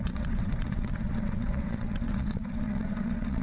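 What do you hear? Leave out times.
Side-by-side UTV engine running steadily while driving along a gravel trail, its pitch rising and falling a little with the throttle, over rumbling road noise.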